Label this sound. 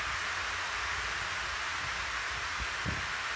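microphone handling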